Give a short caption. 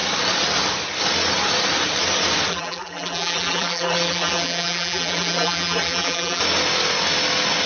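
Corded power drill working overhead into the ceiling: a few short bursts.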